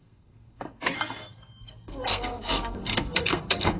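Ratchet spanner clicking rapidly, about five clicks a second, as a nut on the strut is run on. It starts about two seconds in, after a single metallic clink of tool on metal.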